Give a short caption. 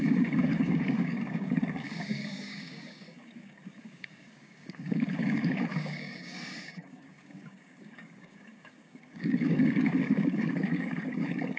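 Scuba diver's regulator breathing underwater.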